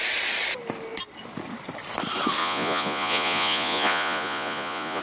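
Lithium-polymer battery cells venting in thermal runaway: a hiss of escaping gas that cuts off abruptly under a second in, two sharp cracks about a second apart, then a fainter hiss that swells and fades. The cells are pouring out smoke without catching fire.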